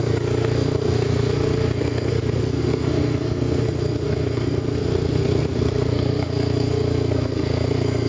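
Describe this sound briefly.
A motor vehicle engine running steadily at constant speed.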